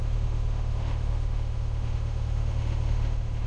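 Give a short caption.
Cessna 172's piston engine and propeller running steadily at low power, a constant low drone heard from inside the cockpit.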